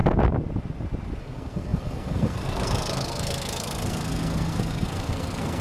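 Golf cart driving along, its small engine running steadily with a low hum that gets a little louder about halfway through, with some wind and road noise.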